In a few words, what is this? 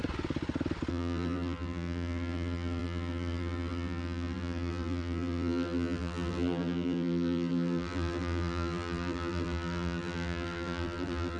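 dirt bike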